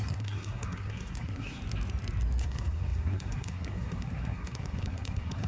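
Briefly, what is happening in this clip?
Light clicks and scrapes of a spoon against a ceramic bowl as thick jaggery syrup is spooned out into a metal pot of water, over a steady low rumble.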